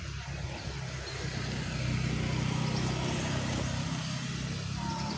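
A motor vehicle's engine running steadily, a little louder about two seconds in, over a hiss of outdoor noise.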